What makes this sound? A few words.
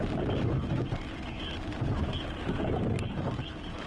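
wind noise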